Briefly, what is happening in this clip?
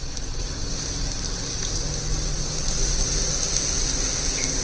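Coriander seeds, dals, dried red chillies, curry leaves and grated coconut being dry-roasted and stirred with a wooden spatula in a non-stick pan: a sizzling hiss with many short scrapes of the spatula, for the ground masala of a sambar. Two sharp knocks come later on.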